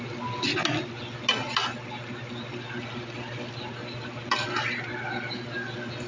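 A spatula stirring a wokful of diced vegetables simmering in sauce, with about four scraping strokes against the pan over a steady sizzle of the boiling mix.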